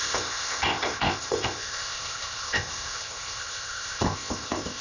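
Wooden spatula stirring and knocking against a nonstick pan as browned onions fry in oil with spices, over a steady sizzle. The knocks come in irregular clusters, several in the first three seconds and another few near the end.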